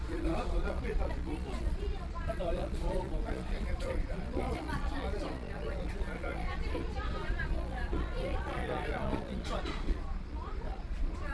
大埤路, 冬山鄉得安村 - Chat
Chat, Tourist, Tourist Scenic Area, Traffic Sound
Sony PCM D50+ Soundman OKM II
Dongshan Township, Yilan County, Taiwan, July 2014